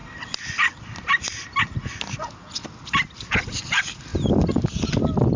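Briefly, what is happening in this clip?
Belgian Malinois puppy yipping and barking in quick runs of short, high-pitched calls as it strains on its leash toward the bite tug.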